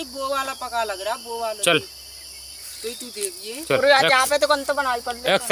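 Young male voices talking in short bursts, over a steady high-pitched insect drone.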